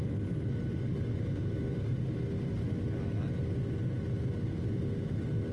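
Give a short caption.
Jet airliner cabin noise during the takeoff roll, heard from a window seat beside the engine: a loud, steady rumble of the jet engines and wheels on the runway, with a steady whine from the engine.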